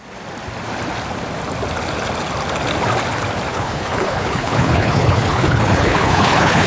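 A steady rushing noise, spread evenly from low to high, that fades in and grows slowly louder.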